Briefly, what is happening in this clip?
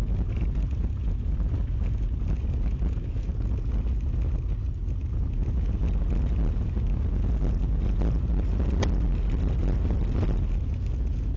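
Car driving along a rough dirt track, heard from inside the cabin.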